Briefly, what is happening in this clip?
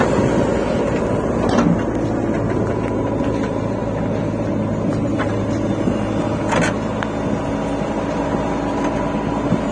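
JCB 3DX backhoe loader's diesel engine running steadily under hydraulic load as the backhoe digs soil and dumps it into a tractor trolley.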